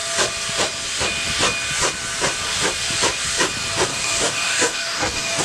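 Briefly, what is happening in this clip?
Narrow-gauge steam locomotive, Cumbres & Toltec No. 484, a K-36 2-8-2, pulling away.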